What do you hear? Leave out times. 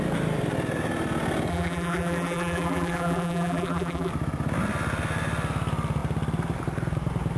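Dirt bike engines running and revving hard as they climb a steep dirt hill, pitch rising and falling with the throttle.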